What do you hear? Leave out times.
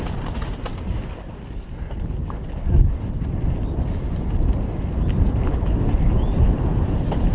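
Mountain bike rolling fast down a dirt singletrack: a steady rumble of tyres on dirt and wind buffeting the camera microphone.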